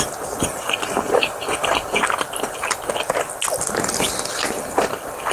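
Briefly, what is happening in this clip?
Close-up eating sounds: chewing and wet mouth smacks of rice and stew eaten from a wooden spoon, with many irregular sharp clicks of the spoon and mouth.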